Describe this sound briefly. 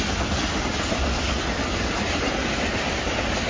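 An express train running through the station at full speed. The locomotive's air horn sounds long.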